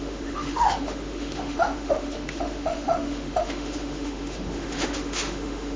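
A four-week-old whippet puppy giving a string of about eight short, high cries over some three seconds, starting about half a second in, the first one sliding down in pitch. A few faint clicks follow later on.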